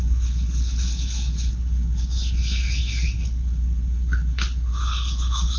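Toothbrush bristles scrubbing toothpaste onto teeth, in about three short, faint, scratchy bursts, over a steady low hum.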